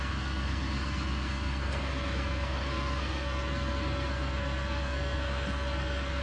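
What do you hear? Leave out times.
Woodland Mills HM130 portable bandsaw mill running steadily: its gas engine gives a low drone.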